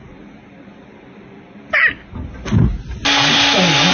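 A kitten gives one short, high meow that falls sharply in pitch, followed a moment later by a lower, louder falling sound. Near the end a steady hum starts.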